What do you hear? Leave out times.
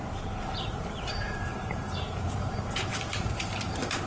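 Birds chirping briefly over a steady low background hum, with scattered sharp clicks and taps.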